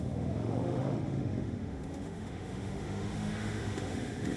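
Motorcycle engine running as it passes, loudest about half a second in and then holding steady.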